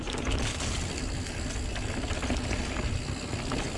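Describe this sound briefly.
Santa Cruz Megatower enduro mountain bike rolling fast down a packed-dirt singletrack: steady tyre and trail noise with a low rumble, a few scattered clicks and rattles from the bike.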